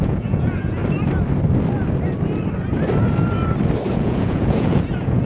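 Wind buffeting the microphone in a steady low rush, with faint, distant shouts of players and onlookers across the field over it.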